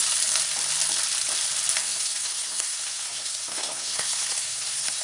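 Chopped onions sizzling steadily in hot oil in a stone-coated kadai, while a wooden spatula stirs them, with a few short scrapes and knocks against the pan.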